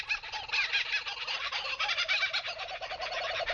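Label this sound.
baby birds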